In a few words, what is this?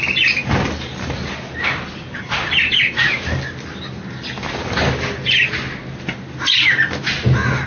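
budgie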